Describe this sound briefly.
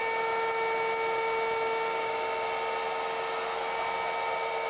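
Electric hand mixer running with a steady whine, its beaters whisking egg yolks and sugar in a glass bowl to blanch them.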